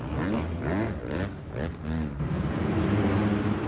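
Several motocross bikes' engines revving, their pitch rising and falling quickly as riders blip the throttle; from about halfway in they settle into a steadier running drone.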